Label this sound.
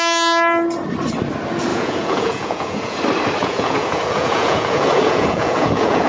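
train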